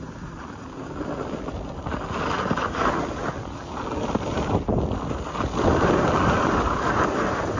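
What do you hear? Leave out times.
Wind buffeting the microphone on a downhill run.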